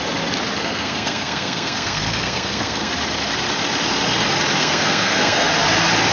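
Diesel engine of a hydra crane running steadily while it holds a reinforcement cage on its hook, growing a little louder over the last few seconds.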